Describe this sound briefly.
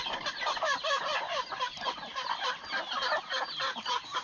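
A flock of chickens clucking and squawking, many birds calling at once and overlapping.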